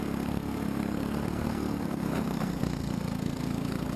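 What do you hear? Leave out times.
Briggs & Stratton LO206 single-cylinder four-stroke kart engine running flat out, heard from on board.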